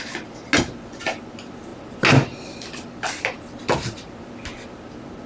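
Trading cards being handled and set down onto piles on a tabletop: a string of soft clicks and taps, with one sharper tap about two seconds in.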